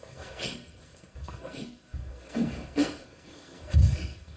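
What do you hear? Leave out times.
A karateka performing a kata: bare feet thudding on a wooden floor and short, forceful breaths between moves.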